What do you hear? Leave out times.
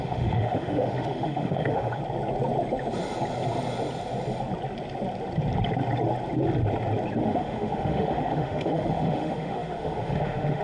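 Muffled underwater noise heard through a GoPro's waterproof housing: a steady gurgling of water and bubbles from the diver's scuba breathing.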